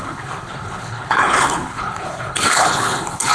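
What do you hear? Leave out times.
Steel spatula scraping and stirring chopped tomatoes into frying masala in a pan, in irregular strokes, over a faint sizzle of hot oil.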